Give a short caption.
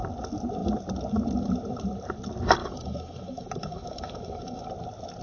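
Underwater sound of a scuba dive.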